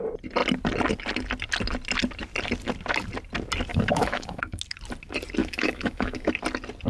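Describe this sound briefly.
Close-miked eating sounds: wet, sticky chewing, smacking and slurping of wide glass noodles and rice cakes in a creamy rosé tteokbokki sauce. The bites come in irregular runs with a few short pauses.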